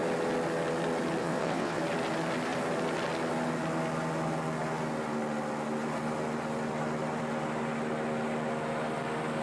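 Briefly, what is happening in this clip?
Airboat engine and aircraft-style propeller running at speed.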